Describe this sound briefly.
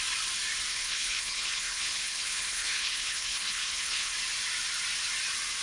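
Chopped carrot, onion and celery frying in olive oil in a steel pan: a steady sizzling hiss with a few sharp pops and clicks.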